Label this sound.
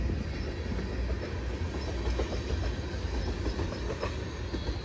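train horn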